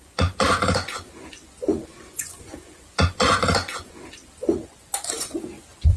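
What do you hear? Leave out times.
Eating sounds close to the microphone.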